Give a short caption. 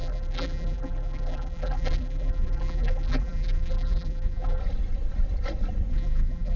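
Water splashing and lapping at the side of a small wooden outrigger boat as a hooked fish is hauled in on a handline, with scattered small knocks, over a steady low drone.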